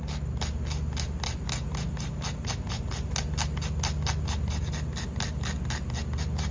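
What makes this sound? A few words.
knife saw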